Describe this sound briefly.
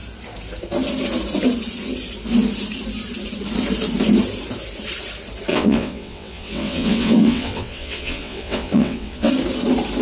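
A person eating watery fermented rice by hand from steel bowls: irregular wet squelching, slurping and chewing.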